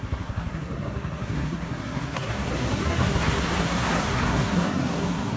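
Heavy surf breaking and washing over a low concrete seawall. A wave surge swells about halfway through and eases near the end, over a steady low engine hum.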